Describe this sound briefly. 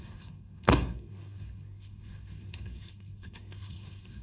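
Hand-work sounds: old lining being pulled and torn off a shoe insole, with rubbing and handling noise and a few knocks.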